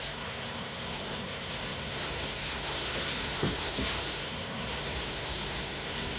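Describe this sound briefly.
Carrots, red bell pepper and green chili sizzling in olive oil over high heat: a steady frying hiss.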